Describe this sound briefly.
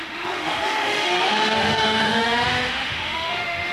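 Several radio-controlled F1 model cars racing, their motors overlapping and rising and falling in pitch as they speed up and slow down through the corners.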